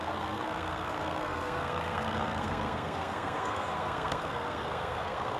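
Steady highway traffic noise: a continuous wash of passing vehicles.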